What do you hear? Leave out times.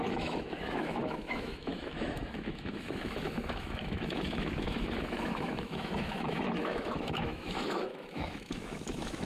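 Mountain bike descending a steep, loose, rocky trail: tyres crunching over dirt and rock, with a steady clatter of knocks and rattles from the bike over the chunk.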